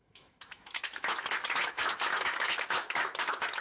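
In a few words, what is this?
clapping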